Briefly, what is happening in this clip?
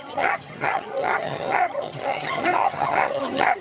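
Many harnessed sled dogs (huskies) barking, yipping and whining without a break, with calls from several dogs overlapping. This is the excited din of teams held back at a race start.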